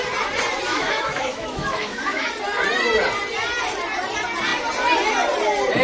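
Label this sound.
children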